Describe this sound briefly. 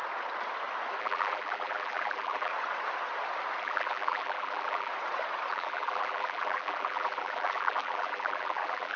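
Shallow rocky stream running over stones and small riffles: a steady splashing rush of water.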